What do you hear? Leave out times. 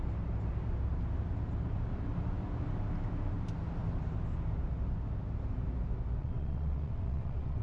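Cab interior of a MAN TGX lorry: the diesel engine runs with a steady low drone under road and cab noise as the truck creeps along in slow traffic.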